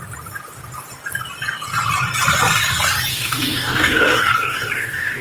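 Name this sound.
rain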